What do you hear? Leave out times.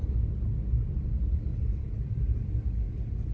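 Steady low engine and road rumble heard inside a car's cabin while driving slowly in town traffic.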